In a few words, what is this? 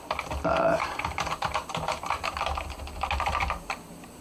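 computer keyboard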